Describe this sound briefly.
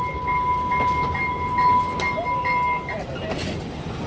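Railway wagons being shunted, rumbling and rolling slowly with scattered clanks and clicks of wheels and couplings.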